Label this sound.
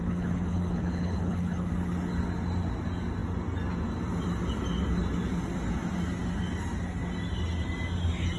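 passenger train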